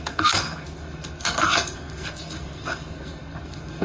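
Cutlery and dishes clinking while people eat. There is a sharp clink about half a second in, a few more about a second later, and one near the end, over a steady low hum.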